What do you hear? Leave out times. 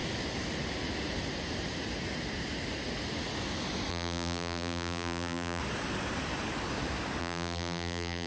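Steady rush of a waterfall.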